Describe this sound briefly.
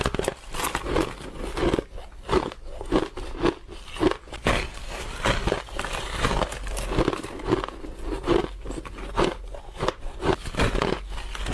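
Ice being bitten and chewed close to the microphone: a dense, continuous run of loud crunches and crackles.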